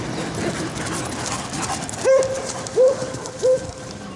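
Dog giving three short, high-pitched barks about two-thirds of a second apart, each quieter than the one before.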